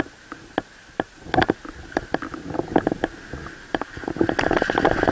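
Footsteps crunching and scraping over rubble and broken masonry, a few irregular steps a second that come thicker and louder toward the end.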